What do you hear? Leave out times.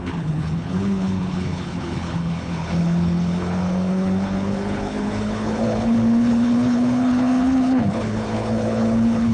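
Race car engine heard from inside the cockpit, revving up hard through the gears.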